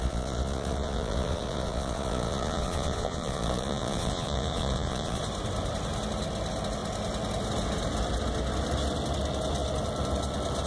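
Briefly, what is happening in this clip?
Great Lakes Central diesel locomotives passing, their engines running with a steady, even rumble.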